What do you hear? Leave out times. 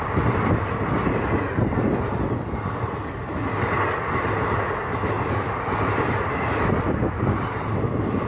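Indian Railways passenger coaches rushing past close by, a steady rumble and clatter of wheels over the rails.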